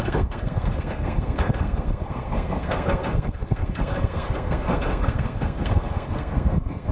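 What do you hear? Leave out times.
Frisco 1630, a 2-10-0 Decapod steam locomotive, working under load on a heavy freight train, heard close up from its tender: a loud, steady, low running noise from the engine and its wheels on the rails, full of small irregular knocks.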